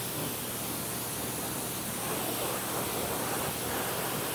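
Pressure washer spraying water over a car to rinse off mud and loose debris before washing: a loud, steady hiss of spray with a steady low hum underneath.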